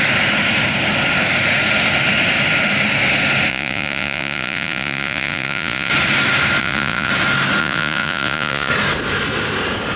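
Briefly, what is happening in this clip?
Four turbofan engines of a USAF RC-135 reconnaissance jet running as it taxis: a steady, loud jet whine over a low rumble.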